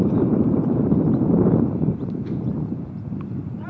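Wind buffeting the microphone, a rough low rumble that swells over the first two seconds and then eases. A bird gives a short run of repeated chirps right at the end.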